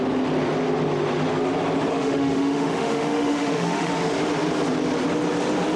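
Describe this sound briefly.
A field of winged sprint cars racing on a dirt oval, their V8 engines loud and continuous, with several engine notes rising and falling as the cars work around the track.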